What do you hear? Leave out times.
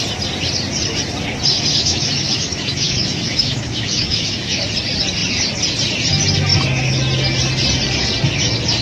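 Birds chirping over a steady high outdoor hiss.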